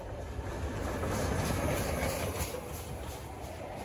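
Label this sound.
steam train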